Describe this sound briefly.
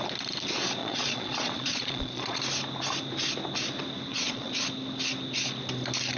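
Aerosol spray can of Rust-Oleum trim and bumper paint hissing out in many short bursts in quick succession as window trim is painted.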